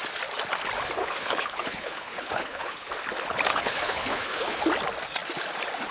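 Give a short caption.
Hooked coho salmon thrashing and splashing at the surface of a river while being played on a line, over the gurgle of running water.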